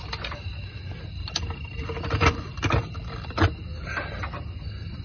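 A few scattered sharp metal clicks and clinks as a washer and spacer are handled and fitted by hand onto a differential mount bolt.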